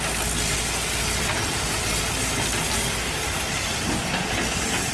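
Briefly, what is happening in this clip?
CAT crawler excavator's diesel engine running steadily as it digs soil and loads a dump truck. A few sharp knocks come through now and then.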